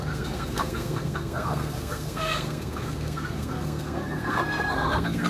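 A flock of free-range chickens clucking and calling while they are fed, with one longer call about four and a half seconds in. A steady low hum runs underneath.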